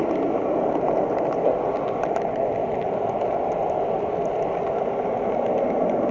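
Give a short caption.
Model train running on its track, heard from a camera riding on the train: a steady rolling rumble of wheels on the rails with scattered small clicks.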